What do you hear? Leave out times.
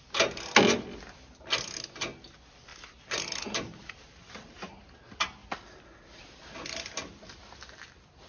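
Socket ratchet wrench clicking in short, irregular bursts as bolts are tightened.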